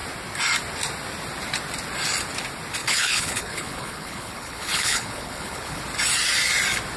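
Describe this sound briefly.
A sharp knife edge slicing thin strips off a sheet of paper held in the air, heard as about five short papery hisses.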